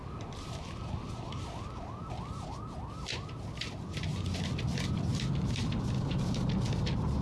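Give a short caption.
A faint siren, first a slow rising wail.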